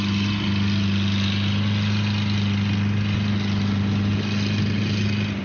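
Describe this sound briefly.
A farm machine's engine runs at a steady speed with an even, unchanging hum.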